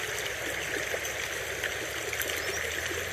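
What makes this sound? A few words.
river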